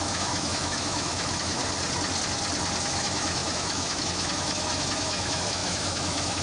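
Tractor-powered threshing machine running steadily as crop sheaves are fed into it: a continuous, even rush of noise with a strong hiss, over a low steady drone.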